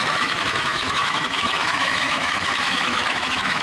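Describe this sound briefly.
Small battery-powered toy-train motor and gears whirring steadily as the engine climbs a plastic spiral track. It starts suddenly just after the opening.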